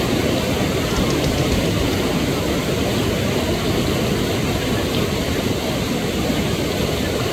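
Whitewater rapids rushing: a steady, even noise of churning river water.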